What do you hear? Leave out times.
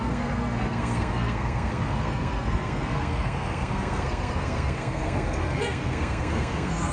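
Steady city road traffic: cars driving past on a multi-lane street, with the low hum of their engines rising and fading as they go by.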